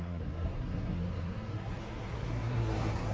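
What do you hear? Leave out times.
Lamborghini Aventador's V12 engine, Hamann-tuned, running at low revs as the car pulls away at walking pace, the pitch bobbing with light throttle.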